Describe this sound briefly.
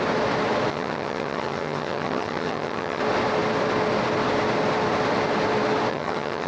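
Laser cutting machine running while it cuts a stone tile: a steady fan-like rush with a constant hum, unchanging throughout.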